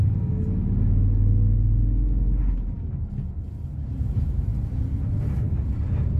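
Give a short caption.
Engine and road rumble from inside a moving road vehicle in city traffic.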